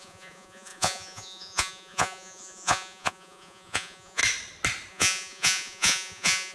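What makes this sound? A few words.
hammer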